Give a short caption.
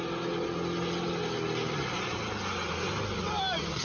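Motorboat engine running at speed, a steady drone that grows gradually louder.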